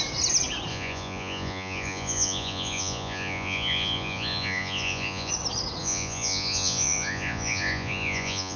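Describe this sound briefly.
Songbirds chirping and whistling in many short, varied calls over a steady outdoor hiss.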